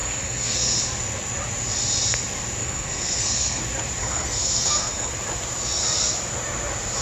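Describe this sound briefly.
Hens clucking softly as they peck at a feeder.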